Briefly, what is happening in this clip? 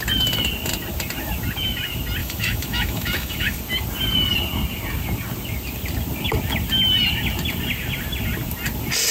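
Wild turkeys gobbling faintly in fast rattling runs.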